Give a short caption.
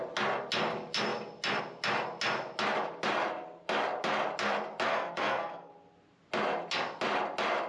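A hammer knocking a dent out of a 1991 Camaro front fender from the inside.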